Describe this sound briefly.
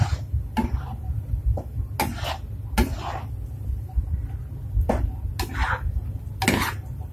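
Metal spoons scraping and stirring chili sambal paste around a non-stick wok as it is stir-fried: over a dozen short, irregular scrapes, some in quick pairs, over a low steady hum.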